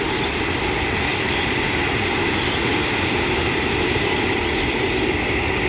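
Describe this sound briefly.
Steady outdoor ambience: a constant low rushing noise under a continuous high, even drone like insects, with a few faint short bird chirps scattered through.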